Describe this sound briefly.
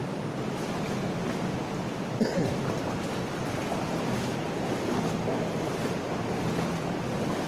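Steady rushing of water running through a stone-lined mine culvert.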